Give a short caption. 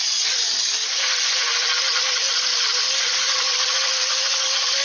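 Handheld electric grinder with a sanding disc running steadily against carved oak wood: a loud, even rushing noise with a steady whine.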